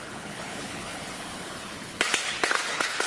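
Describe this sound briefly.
A string of firecrackers going off.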